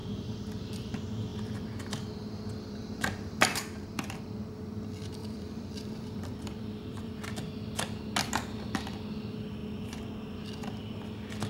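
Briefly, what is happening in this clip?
Scattered sharp clicks and taps of a paper jumping-monkey toy being pressed down by a finger and springing up to land on a tile floor.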